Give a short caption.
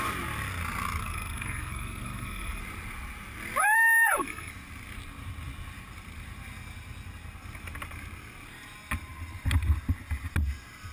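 ATV engine running steadily as the quad rides.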